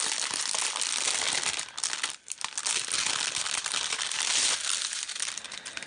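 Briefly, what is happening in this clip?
Clear plastic packaging of a diamond painting kit crinkling as it is handled.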